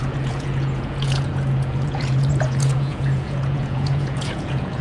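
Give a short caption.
Kayak paddle strokes with dripping and trickling water and small splashes.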